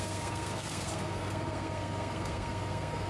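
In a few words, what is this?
air conditioner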